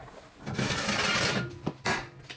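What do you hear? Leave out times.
Metal oven tray being handled and pulled out of the oven: a few clattering knocks.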